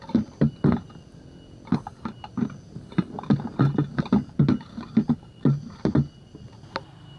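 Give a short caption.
Irregular sharp clicks and taps, some loud, as large grasshoppers and mantises knock against a clear tray.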